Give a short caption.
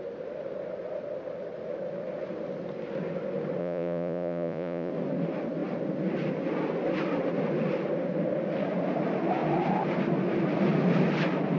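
Film soundtrack: a low, rumbling drone swelling steadily louder.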